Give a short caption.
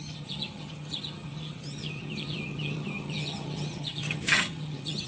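Small birds chirping repeatedly.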